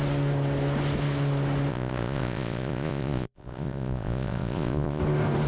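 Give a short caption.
An engine running steadily with a low, even hum over a rushing noise.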